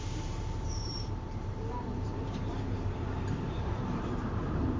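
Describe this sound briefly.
Interior of a 2004 Neoplan AN459 articulated bus under way.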